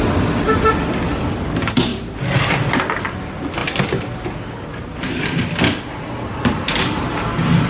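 Papers and notebooks being handled and put into a furniture drawer: rustling, the drawer sliding open, and several sharp knocks as items are set down, over steady background noise.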